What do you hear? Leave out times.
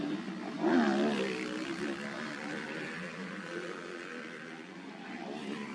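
Motocross dirt bike engines revving on a race track.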